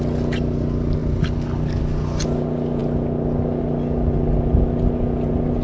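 Steady engine hum with a constant low drone, plus a few sharp clicks in the first half.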